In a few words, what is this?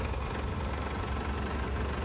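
diesel engine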